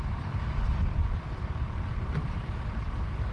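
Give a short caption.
Steady low rumble of distant road traffic with a faint steady hum.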